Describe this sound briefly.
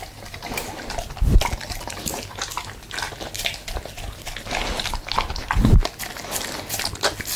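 German Shepherd eating from a wooden board close to the microphone.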